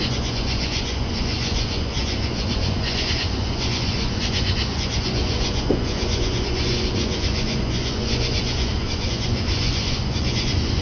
Soundscapes > Urban
AMBSubn-Summer Neighborhood at Night, crickets, trains, passing traffic, Gampa and Gandy's Porch QCF Tarrant City Alabama
Front Porch of my Gampa and Gandy's house in Tarrant City, Alabama on a hot summer night. Crickets, passing traffic.
Crickets, neighborhood, Night, Summer, Traffic